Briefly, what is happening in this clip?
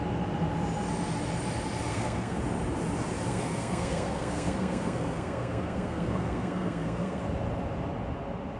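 Shinkansen 500 series train pulling away and gathering speed, its traction motors whining in a tone that climbs steadily as it accelerates, over a dense rolling rumble from the wheels and running gear.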